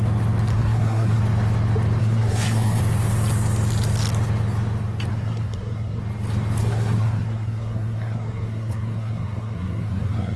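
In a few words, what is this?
motor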